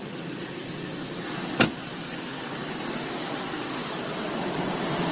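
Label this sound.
truck engine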